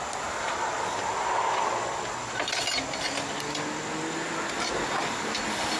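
Sharp metallic clicks and clatter of mower wheel and hub parts being handled and fitted back on, with the loudest cluster about two and a half seconds in and a few lighter clicks later, over a steady background hum.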